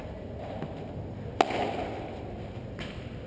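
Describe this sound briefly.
Padel rally.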